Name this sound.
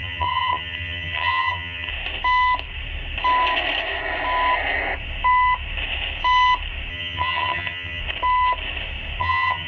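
time signal radio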